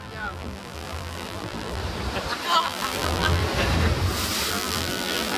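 Wind buffeting the microphone and water rushing past an open tour boat speeding on a river, over a low rumble, growing steadily louder.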